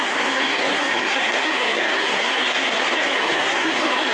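Model train running along the track: a steady whirring rumble of the motor and wagon wheels on the rails, with a few faint ticks.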